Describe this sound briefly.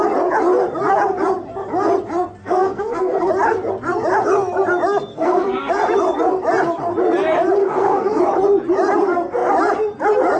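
A pack of over a hundred tricolour Anglo-French hounds baying, howling and yelping all at once in a continuous, overlapping chorus. The pack is excited, waiting to be let in to its food.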